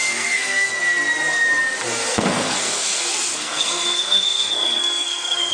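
Castillo fireworks burning with a steady hiss and long whistles that slowly fall in pitch. A sharp bang comes about two seconds in.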